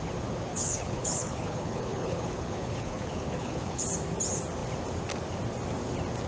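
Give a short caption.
Outdoor ambience: a steady low background noise, with short high bird chirps, mostly in pairs, coming several times.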